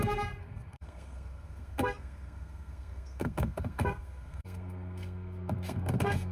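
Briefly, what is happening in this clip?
Ram pickup truck horns honked from behind the wheel, several trucks in turn, in many short toots and a few longer blasts, over a low steady hum.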